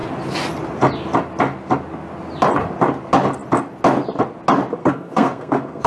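A mallet tapping a thin metal rod to drive the rubber dust boot of a brake caliper guide pin into its caliper bracket: a steady run of sharp knocks, about three a second, starting about half a second in and getting louder partway through.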